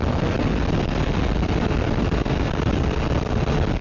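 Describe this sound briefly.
Triumph Street Triple R's three-cylinder engine accelerating through the gears.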